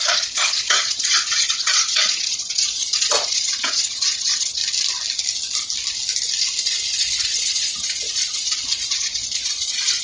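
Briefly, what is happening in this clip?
Beaten egg mixture whisked on a plate with a quick run of clinking utensil strokes.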